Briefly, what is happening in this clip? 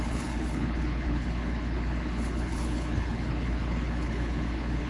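A steady low hum of room machinery.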